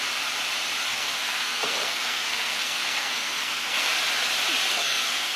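Diced deer heart sizzling in a hot cast-iron skillet: a steady frying hiss that grows louder for the last couple of seconds, then drops off.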